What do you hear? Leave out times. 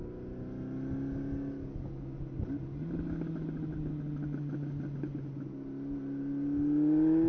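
1992 Honda CB750 Seven Fifty's carbureted inline-four on the move, heard from the bike.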